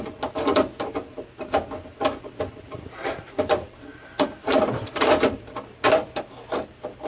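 Irregular clicks and short scrapes of a small screwdriver and screw against the sheet-metal ignitor bracket of a gas furnace, as a screw is worked at but will not line up with its hole.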